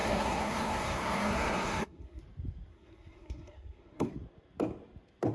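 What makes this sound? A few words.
wood saw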